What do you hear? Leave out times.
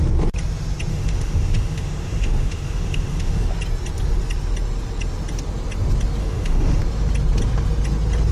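Road noise inside a moving car: steady engine and tyre rumble with light rattling ticks.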